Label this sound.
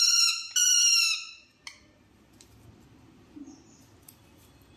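parrot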